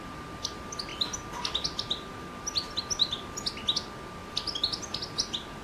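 A six-month-old caged European goldfinch twittering: quick, high chirping notes in three short runs.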